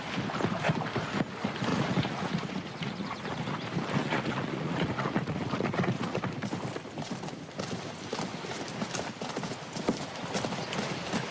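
Hoofbeats of a group of horses running past, many hooves overlapping in a dense patter. They thin out and drop a little in level about seven or seven and a half seconds in.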